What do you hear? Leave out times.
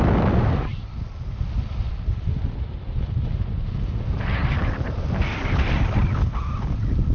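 Wind buffeting the camera's microphone in flight on a tandem paraglider: a steady low rumble that surges louder several times.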